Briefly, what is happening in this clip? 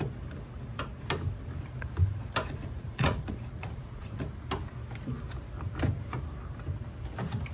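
Irregular plastic clicks and knocks as a new drain pump is wiggled by hand into its mount in an LG front-load washer.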